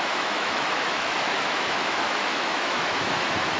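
River water rushing steadily as it flows fast and churning below a dam.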